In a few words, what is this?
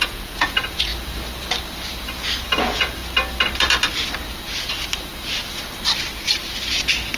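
screwdriver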